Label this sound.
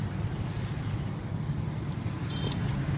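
engine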